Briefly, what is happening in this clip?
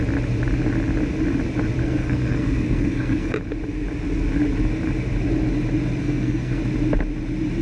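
Light aircraft's piston engine and propeller droning, with rushing air, heard from inside the cabin.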